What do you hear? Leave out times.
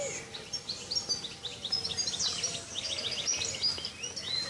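Birdsong from several birds.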